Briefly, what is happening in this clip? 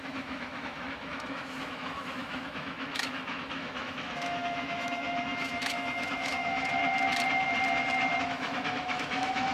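Narrow-gauge freight train hauled by two steam locomotives approaching and growing steadily louder, with sharp clicks from the wheels on the rails.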